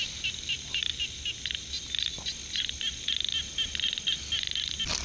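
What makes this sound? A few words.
night chorus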